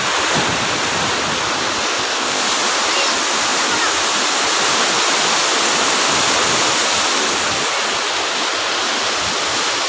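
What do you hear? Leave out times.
Ocean surf breaking on a sandy beach.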